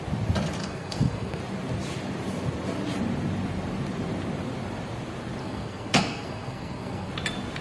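Light metallic clicks and taps of a hand tool against the exposed parts of a motorcycle engine's open clutch side, with one sharp clink about six seconds in and two smaller ones near the end.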